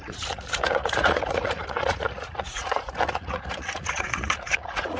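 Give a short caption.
Shallow river water splashing and sloshing around a wading person handling plastic-bottle fish traps, with water pouring out of a bottle and many sharp clicks and knocks of plastic bottles being handled.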